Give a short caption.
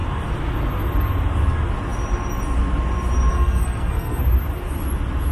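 Steady road traffic: a low rumble of vehicles passing on the adjacent street.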